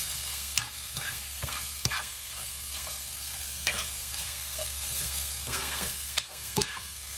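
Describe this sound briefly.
Ground beef, onion, peppers and carrots sizzling in a cast-iron skillet, with a steady hiss, while a metal spoon stirs them with irregular scrapes and taps against the pan.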